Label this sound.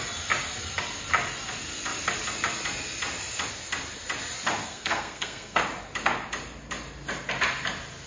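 hammering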